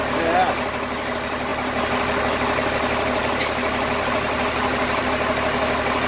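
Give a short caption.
LMTV military truck's six-cylinder turbo diesel idling steadily while its compressor refills the drained air tanks.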